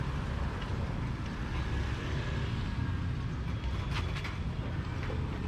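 Busy street ambience dominated by a steady low rumble of passing traffic, with a few sharp clicks about four seconds in.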